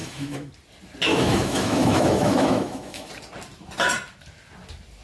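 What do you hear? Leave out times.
Irregular clatter of hard objects being handled.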